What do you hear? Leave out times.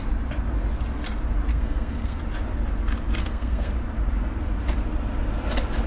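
Filleting knife ticking and scraping along the fin rays and backbone of a skinned horse-face filefish as the fillet is cut away on a wooden board: an irregular scatter of crisp clicks over a steady low hum.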